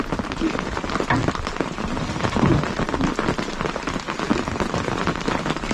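Rain pattering steadily as a dense scatter of small drop hits, with one sharp knock about a second in.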